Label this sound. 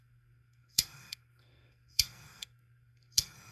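lighter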